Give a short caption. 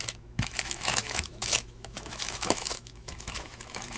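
Crinkling and rustling of the wrappers of 2015 Panini Valor football card packs as a stack of packs is handled, in irregular bursts with a few sharper crackles.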